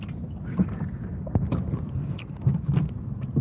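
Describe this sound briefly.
Biting and chewing a chocolate bar, with crackles of its plastic wrapper, over a steady low car-cabin hum.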